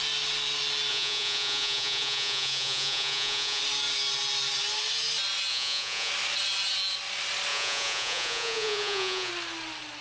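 Angle grinder cutting through steel, the motor running steadily under load. About eight seconds in it is switched off and winds down with a falling whine.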